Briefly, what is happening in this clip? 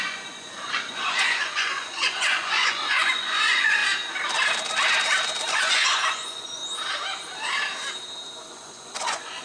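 A flock of macaws (scarlet, red-and-green and blue-and-yellow) calling, with many overlapping squawks coming in irregular bursts.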